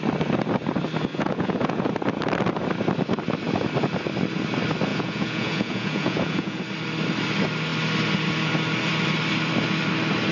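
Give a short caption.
Mercury 650 two-stroke outboard motor running steadily at speed, mixed with wind buffeting the microphone and rushing water from the wake.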